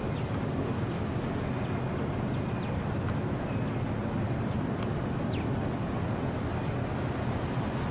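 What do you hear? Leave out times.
Steady outdoor background noise: a low rumble with a hiss above it, steady throughout.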